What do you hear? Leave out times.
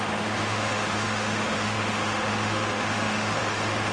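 John Deere 8100 tractor's six-cylinder diesel engine running steadily under load, driving a John Deere 946 discbine mower through standing hay, heard from inside the cab. An even drone that holds the same pitch and level throughout.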